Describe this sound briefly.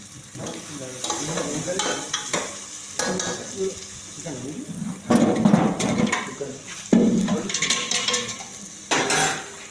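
Steel ladle scraping and clinking against an aluminium pot while sliced onions are stirred as they fry, over a steady sizzle.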